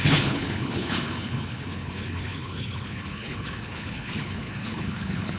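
A steady low mechanical rumble with a faint hum beneath it, unchanging throughout.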